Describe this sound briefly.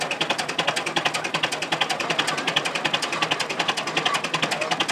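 Belt-driven threshing machinery running.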